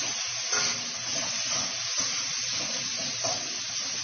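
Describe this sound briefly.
Shrimp and garlic sizzling steadily in hot oil in a wok while a spatula stirs and scrapes them, with frequent sharp clicks of the spatula against the pan.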